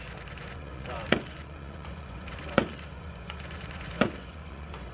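Single gunshots, four sharp cracks evenly spaced about a second and a half apart, each with a short echo, over a steady low rumble.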